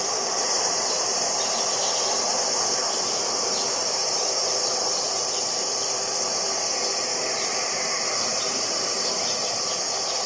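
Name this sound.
insects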